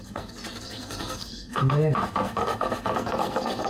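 Stiff nylon brush scrubbing a bicycle's front derailleur cage and chainring wet with degreaser: bristles rubbing on metal in quick strokes.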